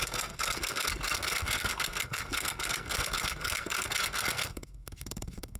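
Keyboard typing: a fast, even run of key clicks that thins out to a few scattered taps near the end.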